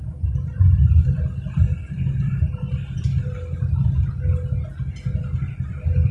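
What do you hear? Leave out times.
Low, uneven rumble of a car travelling at highway speed, heard from inside the cabin: road and engine noise.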